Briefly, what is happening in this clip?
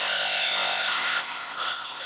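Enduro motorcycle engine heard from a camera mounted on the bike, revving hard and easing off again and again, its pitch climbing and dropping with each throttle change. Knocks and rattles from the rough ground come through the mount.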